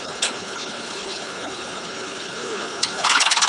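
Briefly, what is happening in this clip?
Underfloor control equipment of an Ichibata 3000-series electric train operating.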